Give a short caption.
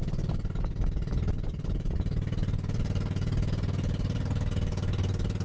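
Engine of a bamboo-outrigger boat running steadily under way, a constant low drone, with water rushing past the hull.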